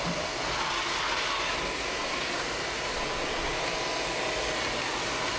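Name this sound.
floor washer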